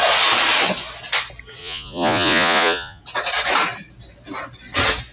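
Wooden spoon stirring a wet potato-pancake batter in a mixing bowl: several bursts of scraping and stirring, then a single sharp knock of the spoon against the bowl about four and a half seconds in.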